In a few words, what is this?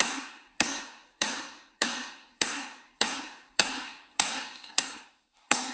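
hammer on anvil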